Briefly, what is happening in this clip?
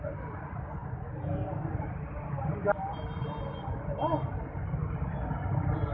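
Busy street noise: a crowd talking over traffic, with short high-pitched beeps of vehicle horns sounding several times.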